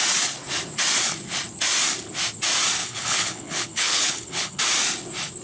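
Threshed rice being winnowed with a large round woven bamboo tray: a rhythmic swish of grain and air about once a second, some seven strokes in a row.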